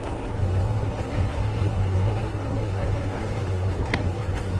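Thick tomato chutney bubbling in ghee in a kadhai as it simmers down to thicken, stirred with a wooden spatula that gives a few light clicks against the pan. A steady low hum runs underneath.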